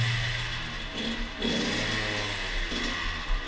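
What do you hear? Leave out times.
Kawasaki KX100 two-stroke dirt bike engine being ridden slowly, its revs rising and falling again and again, echoing off the concrete walls of the tunnel.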